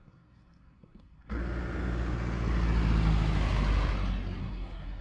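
A heavy vehicle passing close by, engine and tyre noise together. It cuts in suddenly about one and a half seconds in, swells, and fades away toward the end.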